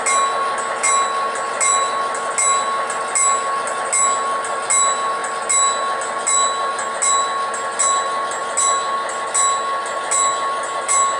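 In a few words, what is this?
model locomotive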